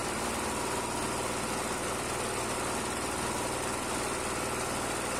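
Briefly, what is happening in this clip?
Straw and husk grinding mill (hammer-type milling machine) running steadily while dry straw and stalks are fed into its hopper and milled to fine powder for livestock feed. Three brief sharp knocks stand out over the steady running.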